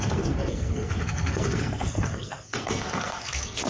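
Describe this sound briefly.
Hands scrubbing the plastic mesh of an air-conditioner filter in shallow water, rubbing it to loosen the dust.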